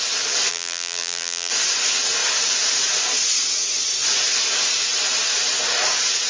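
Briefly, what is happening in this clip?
Plasma cutter torch running at 40 amps on 100 PSI air, cutting slowly through thick steel plate with a loud, steady, unbroken sound. The cut is struggling to get through because the small compressor can't keep up the air supply.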